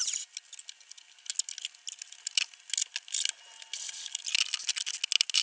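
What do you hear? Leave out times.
Workshop handling noise: wood strips, hand tools and a mitre saw being moved about and set down on a wooden bench, with irregular clicks, knocks and clatter and a few quiet pauses. A faint steady thin tone sits underneath.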